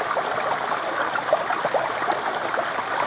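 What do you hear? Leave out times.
Shallow stream sliding in a thin sheet down a sloping rock slab: a steady babble of running water, with many small splashes.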